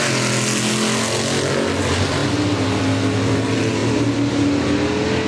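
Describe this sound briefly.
Two drag-racing cars, a white Buick Grand National and a Nova, launching and accelerating hard down the strip. Their engines rev loudly.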